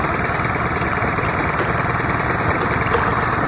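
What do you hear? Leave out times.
Small boat's engine running steadily.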